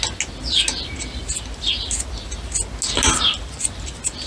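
A bowstring serving jig being turned by hand around the string, winding serving thread onto it: soft repeated ticks and short scratchy swishes of the thread and jig, with one sharper click a little past three seconds in.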